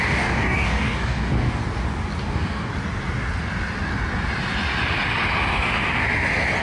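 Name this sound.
car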